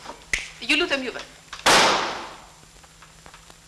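A single loud, sharp crack about two seconds in, dying away over about a second.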